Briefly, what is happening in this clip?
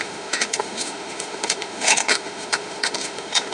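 Paper cutouts being handled on a cutting mat and sketchbook: a faint scatter of small, irregular clicks and paper rustles.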